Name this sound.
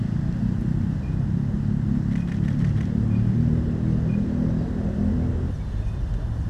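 vehicle engine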